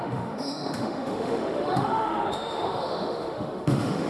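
A basketball bouncing on a hall court, with sharp knocks about 2 s in and near the end. Short high squeaks sound on the court, with players' voices in the background.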